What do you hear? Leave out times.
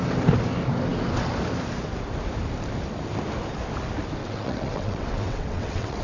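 Motorboat engines running at speed, a steady hum over the rush of hull and spray through choppy water, with wind buffeting the microphone.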